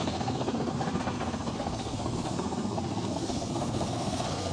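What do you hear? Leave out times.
Three-cylinder steam locomotive Duke of Gloucester working a train, a steady rush of running and exhaust noise that grows louder as it draws nearer.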